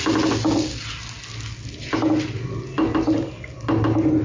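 Silicone spatula stirring semolina and milk in a non-stick pan: a run of short, wet stirring strokes, several a second at times, with gaps between. A faint sizzle from the hot semolina taking in the milk fades out in the first second.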